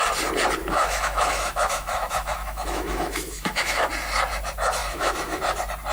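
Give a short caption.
Pen writing on paper close to the microphone, a series of short faint scratching strokes, with soft breathing in between.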